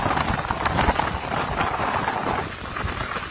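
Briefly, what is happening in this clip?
Tropical-storm wind and heavy rain.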